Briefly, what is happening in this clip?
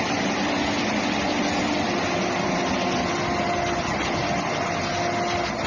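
Heavy trucks running close by.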